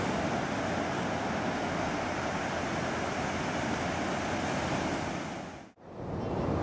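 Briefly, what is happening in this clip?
Ocean surf breaking on a beach, a steady rush of waves with wind on the microphone.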